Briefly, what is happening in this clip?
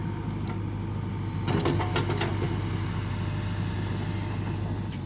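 JCB 3DX backhoe loader's diesel engine running and changing speed as the backhoe digs.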